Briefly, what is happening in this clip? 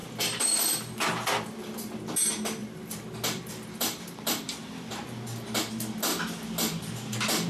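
Hand tools and small metal parts clinking against an Audi transmission's cast aluminium case during assembly.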